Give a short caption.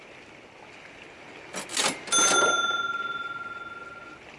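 Knocks and a metallic clang on a canoe: a steady quiet hiss.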